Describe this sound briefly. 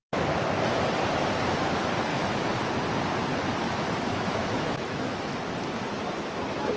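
Steady, even rush of flowing water.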